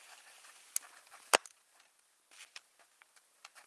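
Hiking boots and trekking-pole tips on rock and snow: scattered small clicks and scrapes, with one sharp knock about one and a half seconds in.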